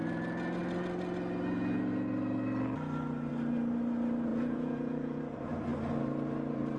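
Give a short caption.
Bentley Continental GT3 race car's twin-turbo V8 running hard on track.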